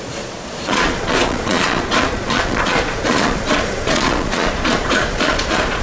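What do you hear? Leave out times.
Wooden spoon stirring a stiff almond-flour cookie dough in a mixing bowl.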